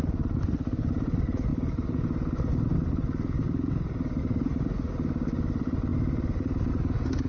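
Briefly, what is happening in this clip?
Dirt bike engine running along a rough trail, revving up and falling back several times.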